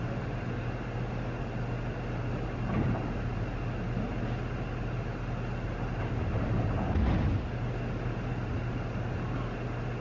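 Steady low hum of an empty room, broken about six and a half seconds in by a single sharp knock with a short ringing tail; a much fainter bump comes about two and a half seconds in.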